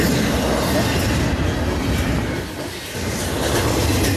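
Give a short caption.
Florida East Coast Railway freight train rolling past, its wheels clacking steadily over the rails with a deep rumble.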